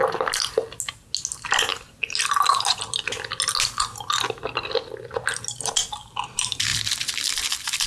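Chewing and biting of watermelon gummy jelly, in irregular strokes. About six and a half seconds in, a steady hiss as tiny Nerds candies are poured from their box onto a jelly block.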